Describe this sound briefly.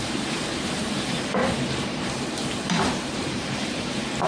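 Wooden spatula scraping and knocking against a frying pan as chopped peppers, onions and grated tomato are stirred, over a steady sizzle from the pan.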